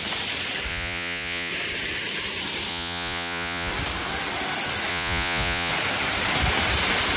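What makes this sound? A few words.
water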